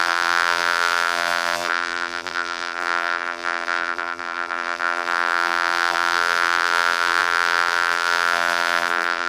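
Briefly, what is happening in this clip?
A 360 sprint car's V8 engine, recorded close on board, running hard on a dirt oval.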